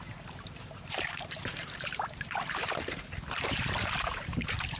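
Shallow water splashing and sloshing in irregular bursts, busiest around three and a half seconds in, as fish and eels are caught by hand and thrash in the water.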